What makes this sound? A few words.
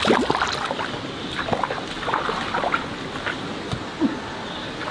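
wading water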